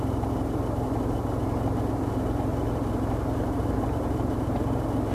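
Car engine idling steadily, a low even hum heard from inside the cabin.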